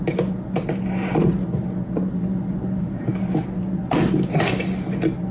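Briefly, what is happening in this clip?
Light clicks and taps of small metal parts being fitted by hand into a J-type overdrive housing.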